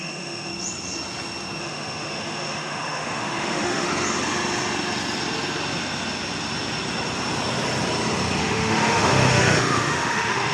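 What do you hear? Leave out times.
A motor vehicle passes by.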